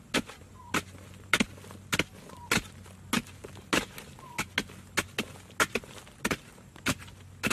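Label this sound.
digging tool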